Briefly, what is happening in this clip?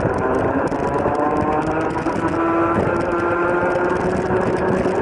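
Rotax Junior Max 125cc two-stroke kart engine under full throttle.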